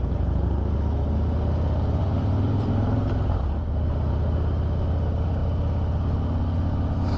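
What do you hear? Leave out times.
Harley-Davidson Dyna's V-twin engine with a Bassani Road Rage 3 exhaust, running at low speed in city traffic, heard close through a mic on the bike.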